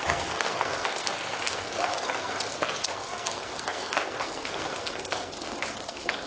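Audience of schoolchildren applauding, dense clapping with some voices mixed in, tapering off near the end.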